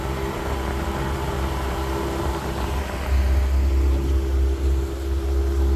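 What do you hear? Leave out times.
Outboard motor running steadily under way, with the rush of water from the boat's wake. The sound holds an even pitch, without revving up or down.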